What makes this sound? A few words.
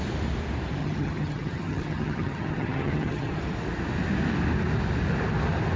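jet engine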